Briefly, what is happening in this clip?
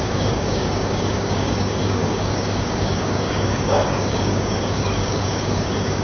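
Night-time chorus of crickets: a steady, high, finely pulsing trill. About five brief lower-pitched calls from another animal stand out at irregular intervals.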